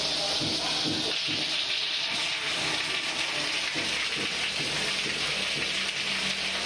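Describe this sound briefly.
Water pouring from a ceiling-mounted rain shower head and splashing onto the tiled shower floor, a steady rush of spray.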